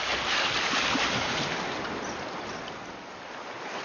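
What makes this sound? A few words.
wind and water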